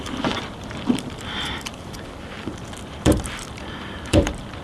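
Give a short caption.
Short, sharp knocks and clicks, about seven of them, spread irregularly: small hazel-wood pieces set down on a wooden table, and a Victorinox Swiss Army knife being handled as one of its tools is opened.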